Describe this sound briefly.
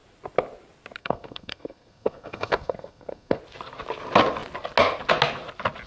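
Clear plastic packaging being handled and opened by hand.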